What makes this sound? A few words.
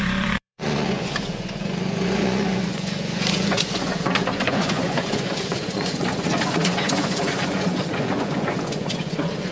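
vehicle engine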